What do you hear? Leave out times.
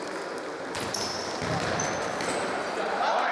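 Futsal ball being kicked and bouncing on an indoor court, with sharp knocks and short squeaks, and players' voices calling out, all echoing in a large sports hall.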